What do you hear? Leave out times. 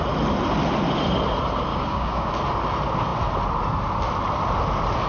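Steady rushing of wind on the microphone mixed with small waves washing against shoreline rocks, an even noise without rhythm that stays at one level throughout.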